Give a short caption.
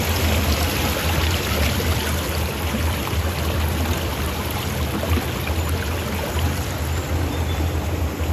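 Shallow stream running fast over stones in a narrow grassy channel: a steady, unbroken rush of water.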